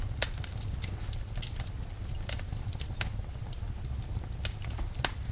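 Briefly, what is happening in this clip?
Wood fire burning in a fireplace, crackling with irregular sharp pops and snaps over a steady low rumble.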